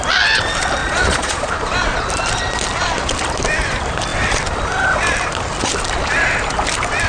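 Crows and ravens calling with short, repeated caws, over scattered sharp clicks.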